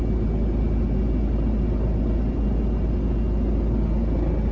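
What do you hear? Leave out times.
Helicopter heard from inside its cabin: steady, loud rotor and engine noise with a heavy low rumble.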